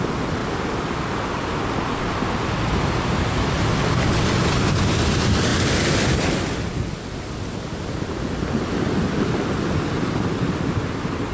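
Sea waves on a shore: a steady rush of surf in which one wave swells, breaks with a loud hissing wash around the middle, and falls away quickly about six and a half seconds in.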